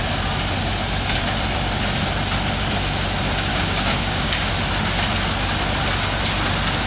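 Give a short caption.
A White 1210 corn sheller and its elevator running steadily with a tractor engine humming, loud and continuous.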